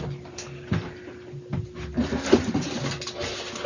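Cardboard toy boxes and plastic packing being handled and set down: a few sharp knocks and a stretch of rustling.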